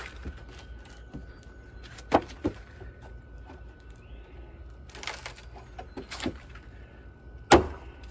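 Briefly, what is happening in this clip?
A steel pry bar levering up old wooden deck boards: scattered knocks and clicks of metal on wood.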